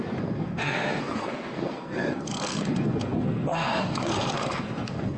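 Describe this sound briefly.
Wind buffeting the microphone and water sloshing against a kayak's hull, in uneven gusts.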